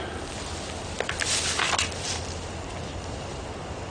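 A handgun being pushed back into a hip holster: a couple of light clicks about a second in, then a brief rustle of holster and clothing and one sharp click about two seconds in as the pistol seats in the holster's push-button retention.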